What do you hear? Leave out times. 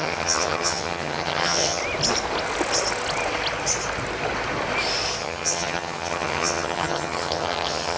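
Elephants splashing and wallowing in a waterhole: a steady wash of water noise, with short bird calls chirping repeatedly over it.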